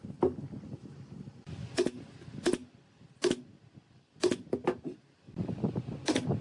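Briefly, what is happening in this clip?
Pneumatic nail gun firing fasteners through a rubber tyre tread strip into a wooden wheel rim: about twenty sharp shots, irregularly spaced and sometimes in quick pairs, with handling noise between them.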